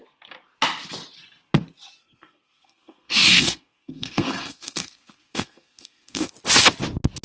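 Handling noise from a phone camera being picked up and carried: irregular rubs, scrapes and knocks against the microphone. The loudest is a scrape about three seconds in, followed by a cluster of sharper knocks near the end.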